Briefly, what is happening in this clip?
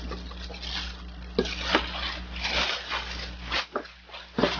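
A plastic shopping bag rustling and crinkling in the hands, irregular throughout, with a few sharp clicks and knocks as items are handled.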